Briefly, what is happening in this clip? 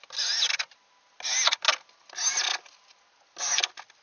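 A dozen or so short scraping, rubbing sounds in irregular bursts, from wooden strapping boards being handled and pressed against plastic sheeting on a framed wall.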